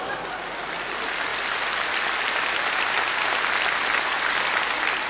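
Studio audience applauding steadily after a punchline.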